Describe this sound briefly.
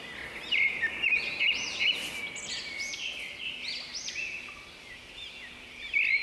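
Small songbirds chirping.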